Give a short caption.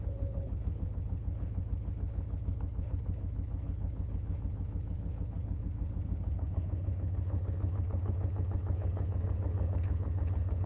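Hotpoint Ariston Aqualtis washer-dryer drum spinning fast with the door open.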